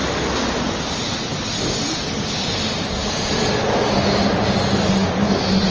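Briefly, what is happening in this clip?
Narrow-gauge steam locomotive working.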